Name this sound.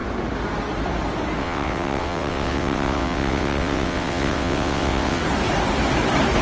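steam train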